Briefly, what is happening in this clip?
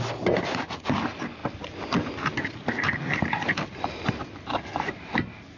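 Handling noise from a camera being moved about and wedged against a car's underbody: irregular clicks, knocks and scrapes, with rustling between them.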